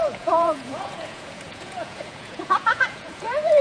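Steady faint hiss of light rain, broken by a few short snatches of voice.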